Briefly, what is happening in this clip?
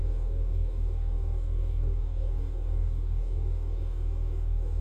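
Ford Fiesta ST engine idling at the stock exhaust tailpipes after a cold start.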